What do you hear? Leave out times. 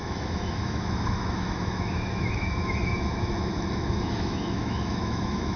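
Diesel freight locomotives working at full throttle (notch 8) out of sight down the line: a steady low drone.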